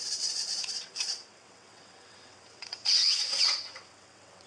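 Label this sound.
servo motor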